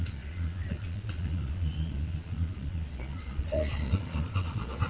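Steady high-pitched insect chorus, such as crickets, buzzing without a break over a faint low rumble.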